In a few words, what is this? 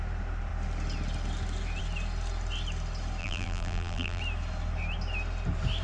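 bird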